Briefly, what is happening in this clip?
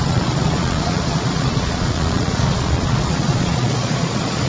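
Hot melt adhesive film extrusion line running: a steady, even hiss with a low hum beneath it, without a break.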